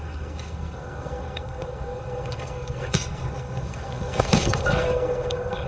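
A football being punted: a sharp knock about two and a half seconds in, then a second and a half later the louder impact of the foot striking the ball, with a few small knocks around it.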